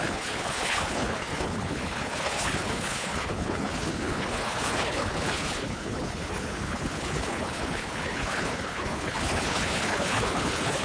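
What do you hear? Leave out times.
Choppy bay waves breaking and washing over large shoreline boulders in a steady, surging wash, with wind gusting across the microphone.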